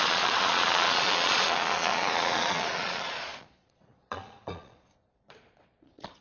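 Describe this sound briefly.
Gas blowtorch.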